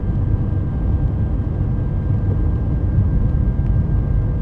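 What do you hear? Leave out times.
Airbus A319 jet engines at climb power just after takeoff, heard inside the cabin over the wing: a loud, steady rumble with a faint steady whine above it.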